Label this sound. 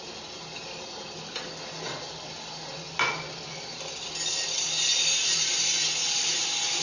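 coffee roaster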